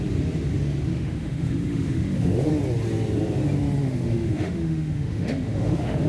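Motorcycles moving off slowly in a dense pack, many engines running at once with overlapping revs rising and falling over a steady low rumble, busiest a couple of seconds in.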